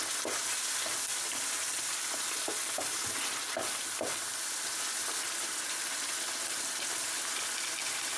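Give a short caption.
Lamb karahi sizzling steadily in a metal pot while a metal spatula stirs it, with a few sharp knocks and scrapes of the spatula against the pot.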